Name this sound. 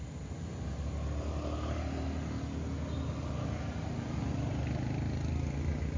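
engine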